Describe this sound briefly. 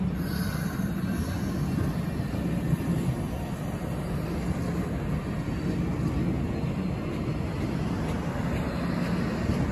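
Stainless-steel passenger cars of a Cuyahoga Valley Scenic Railroad train rolling past a grade crossing: a steady rumble of wheels on rail.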